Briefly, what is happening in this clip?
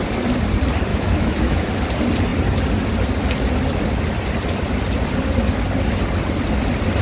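Steady heavy rain falling on a wet concrete path and grass, an even hiss with a few louder drops.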